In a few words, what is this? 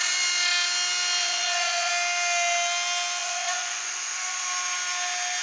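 router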